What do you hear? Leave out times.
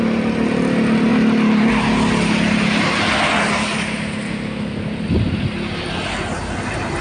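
Road traffic passing close by on a wet road: about four vehicles go by one after another, each swelling and fading, with tyre hiss on the wet surface.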